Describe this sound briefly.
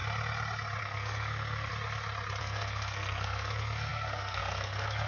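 Mahindra tractor's diesel engine running under heavy load as it pulls a trailer piled with sugarcane.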